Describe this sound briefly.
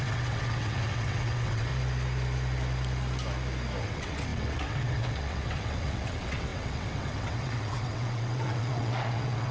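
A vehicle engine idling with a steady low hum and no revving.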